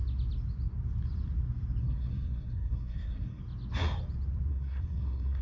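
Wind rumbling on the microphone, with faint birdsong and a single short breathy sigh from a man about four seconds in.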